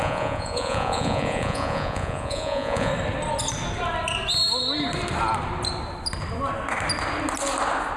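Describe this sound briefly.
Basketball game in a large gymnasium: indistinct voices of players and onlookers echo through the hall, while a ball is dribbled on the hardwood floor.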